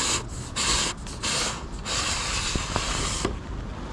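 Clothing rustling and rubbing against a body-worn camera as the wearer leans and moves, in four hissy bursts, the longest lasting over a second near the end.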